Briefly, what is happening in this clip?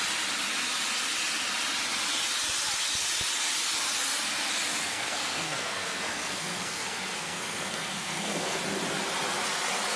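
High-pressure water jet from an electric car-wash pump's spray wand, hissing steadily as it blasts wet concrete, with the pump's electric motor running underneath.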